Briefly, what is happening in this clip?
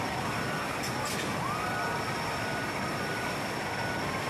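Amusement park ambience: a steady mechanical rumble of rides.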